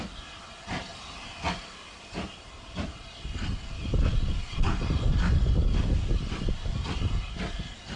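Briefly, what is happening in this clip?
GWR 42xx 2-8-0 tank engine 4270 working a train.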